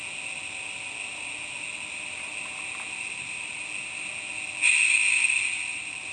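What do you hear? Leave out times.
Sound decoder of a Roco H0 model steam locomotive sounding a steam whistle.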